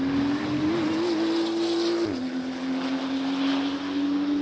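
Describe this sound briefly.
Porsche 991 GT2 RS test car's twin-turbo flat-six accelerating hard.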